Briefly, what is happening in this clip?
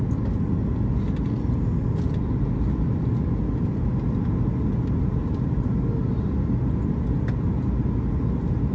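Jet airliner cabin noise in flight: the steady roar of the engines and the air rushing past the fuselage, heard from a window seat over the wing, with a faint steady whine above it.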